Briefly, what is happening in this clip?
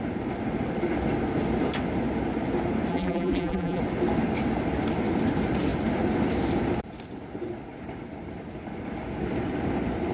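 Steady rain during a thunderstorm: an even, rushing noise with scattered drop clicks.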